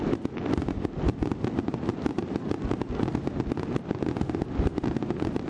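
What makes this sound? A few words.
fireworks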